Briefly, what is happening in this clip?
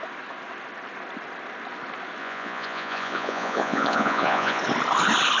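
Street ambience with a steady hiss.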